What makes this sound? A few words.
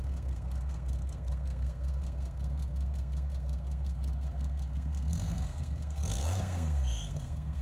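truck engine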